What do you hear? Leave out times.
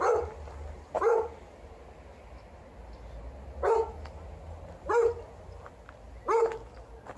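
Golden Retriever barking about a dozen times.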